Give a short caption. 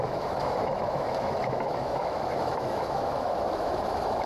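Steady, muffled rushing and splashing of pool water stirred up by a swimmer's strokes, dipping briefly a few times.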